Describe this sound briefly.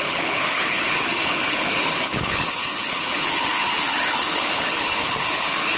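Band sawmill running, its blade cutting through a teak log with a steady, high-pitched whining hiss, with a few short breaks.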